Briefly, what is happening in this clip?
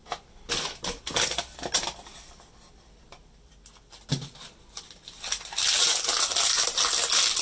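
Hands handling and unwrapping a sparkly plastic toy wrapper and a folded paper leaflet.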